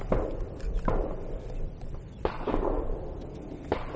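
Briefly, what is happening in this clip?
Water splashing and dripping as a hooked largemouth bass is played and landed in a net at the side of a kayak, with scattered sharp knocks throughout.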